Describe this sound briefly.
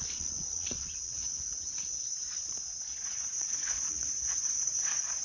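A steady, high-pitched insect drone, with the soft footsteps and rustle of someone walking through grass.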